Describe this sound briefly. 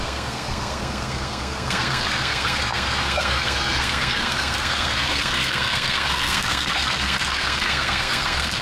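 Starch-coated chicken pieces deep-frying in a wok of hot oil.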